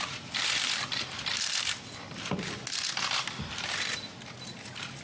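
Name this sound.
camera shutter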